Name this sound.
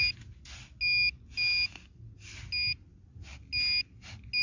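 metal detector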